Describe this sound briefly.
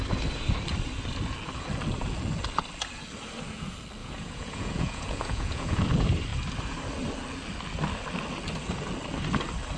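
Wind buffeting a GoPro's microphone in gusts, over the rolling tyre and frame noise of a Canfield mountain bike riding down dirt singletrack.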